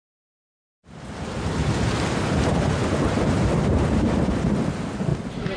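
Heavy rain with a deep rumble of thunder, fading in after about a second of silence and loudest around three and a half seconds in.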